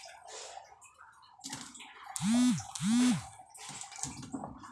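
Two short pitched calls in quick succession about halfway through, each rising and then falling in pitch, over faint handling noises.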